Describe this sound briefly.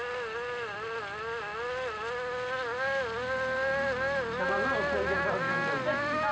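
Silk-reeling wheel whining as it draws threads from cocoons soaking in hot water.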